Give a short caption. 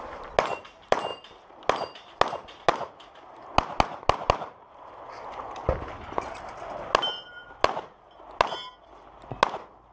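Handgun fired in rapid strings, mostly quick pairs of shots, with short pauses between strings.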